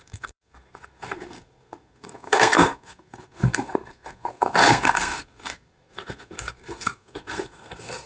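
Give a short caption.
Clear plastic shrink wrap being picked at, torn and peeled off a cardboard box, crinkling in short bursts.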